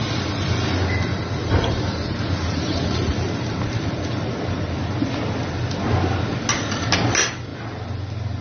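Metal spatula clinking and scraping on a flat griddle pan (tawa) as tacos are turned and pushed together, over a low steady hiss. A few sharp clinks come about six and a half seconds in, the loudest about seven seconds in.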